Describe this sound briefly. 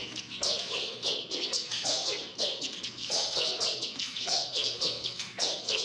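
Nunchaku whirling through the air.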